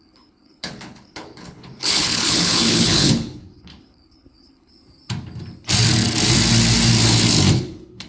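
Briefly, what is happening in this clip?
WorkPro 3/8-inch drive cordless ratchet running in bursts, driving screws into a sheet-metal tool chest.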